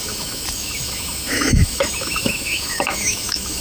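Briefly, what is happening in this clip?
People eating ripe jackfruit bulbs by hand: scattered wet mouth sounds, chewing and lip smacks.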